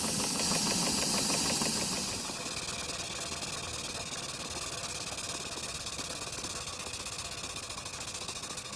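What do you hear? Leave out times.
Maxitrak 1-inch-scale Burrell live-steam traction engine running: a loud steam hiss over fast, even exhaust beats.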